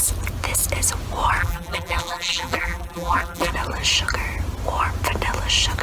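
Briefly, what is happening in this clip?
Soft whispering over quick tapping and handling clicks from fingers on a small hand-held container.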